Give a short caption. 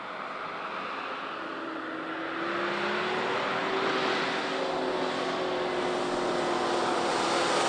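A 4x4 SUV's engine revving hard as it drives over soft sand dunes.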